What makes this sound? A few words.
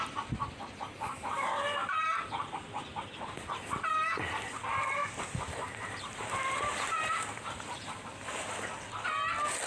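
chicken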